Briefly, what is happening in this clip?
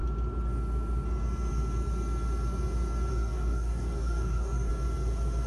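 Kubota skid steer's diesel engine running steadily, heard from inside the cab, with a thin steady whine running through it as the loader arms lower.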